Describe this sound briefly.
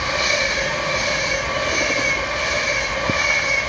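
Class 390 Pendolino electric train passing through the station at speed without stopping: a steady, loud rush of wheels on rail, with a few steady high-pitched tones over it.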